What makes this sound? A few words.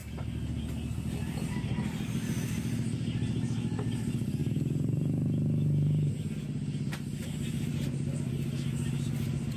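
motorcycle engine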